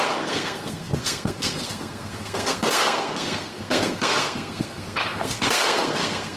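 Gunshots on an outdoor shooting range: about nine sharp reports at irregular intervals, some louder than others, each trailing off in an echo.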